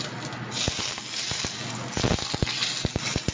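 Smoking-hot oil poured over a steamed fish topped with fresh ginger and scallions, sizzling and crackling hard. The sizzle starts suddenly just after the start and grows stronger about half a second in, with a run of short low thuds through the middle.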